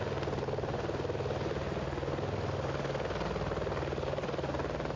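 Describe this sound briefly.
Helicopter hovering low, its rotor and engine running steadily.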